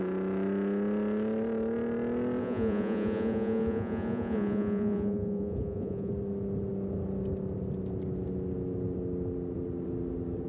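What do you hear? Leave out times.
2018 Ford Raptor's 3.5-litre twin-turbo V6 exhaust, running through an SPD Trombone resonator delete and a Borla Atak muffler, heard from the back of the truck while driving.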